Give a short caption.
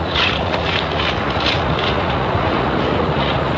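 Steady wind rush on the microphone.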